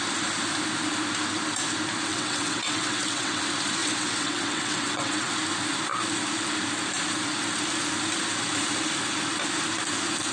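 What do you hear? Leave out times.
Vegetables sizzling in a wok over a gas burner, a steady frying hiss, with a metal spatula knocking and scraping against the wok a few times.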